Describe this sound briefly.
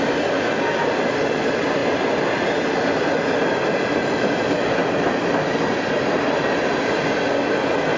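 Covered hopper cars of a long freight train rolling past, a steady rumble of steel wheels on rail.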